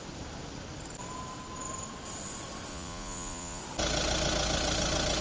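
Utility vehicle's engine idling, a steady low drone that starts abruptly about three and a half seconds in. Before it there is only faint outdoor hiss with high chirps.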